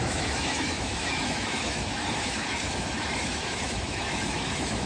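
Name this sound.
train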